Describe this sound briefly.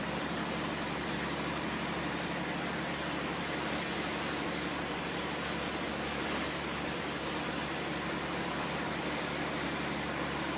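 Steady drone of a ship's machinery: a constant low hum under an even wash of noise that does not change.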